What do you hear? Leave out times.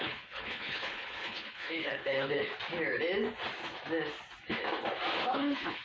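A woman's voice talking quietly and indistinctly, with the words unclear, over a continuous rustling noise.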